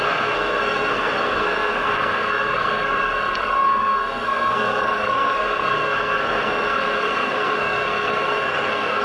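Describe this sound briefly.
A steady mechanical hum with several constant tones, like a machine running.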